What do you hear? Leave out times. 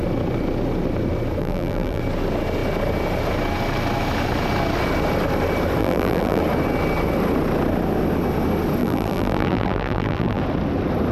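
Rescue helicopter's engines and rotor running steadily, heard from inside the cabin with the side door open.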